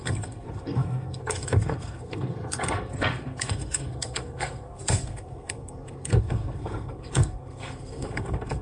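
Irregular sharp plastic clicks and taps as the ink-tube dampers are unclipped from the print head of an Epson L3150 ink-tank printer. The two loudest snaps come about four and a half seconds in and about seven seconds in.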